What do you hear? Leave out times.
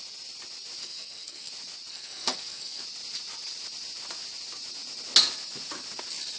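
Metal clicks and clinks of a wrench working the lower 15 mm caliper bolt on a Toyota Camry's front brake.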